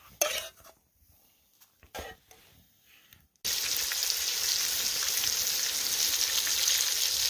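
Venison tenderloin sizzling in a cast-iron skillet: a steady frying hiss that starts suddenly about three seconds in. Before it, only a couple of brief soft knocks.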